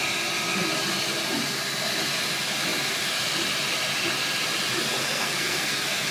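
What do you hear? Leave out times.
MakerBot Replicator 3D printer running a print: a steady whir and hiss from its cooling fans, with short whines that rise and fall as the stepper motors move the print head.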